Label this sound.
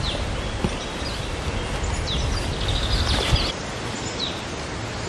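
birds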